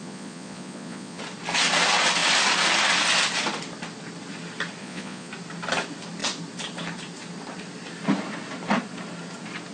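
A loud rustle lasting about two seconds, then a few light clicks and knocks scattered over the following seconds.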